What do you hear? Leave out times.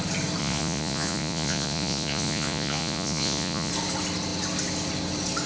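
Reef aquarium water circulation: a steady trickle with many small drips and splashes over a steady hum from the tank's pumps.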